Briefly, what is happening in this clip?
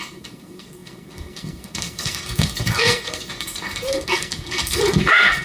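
Small dogs play-fighting, giving a few short barks and yips.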